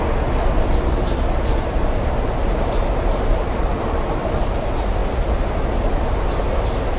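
Steady outdoor background noise with small birds calling: short, falling high chirps in clusters of two or three, scattered through.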